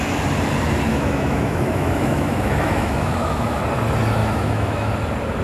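Steady road traffic going by close to the roadside, with car, motorcycle and bus engines and tyre noise blending into an even hum.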